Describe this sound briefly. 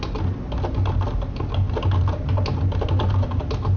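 Typing on a computer keyboard: a run of irregular keystrokes as short names are typed in one after another.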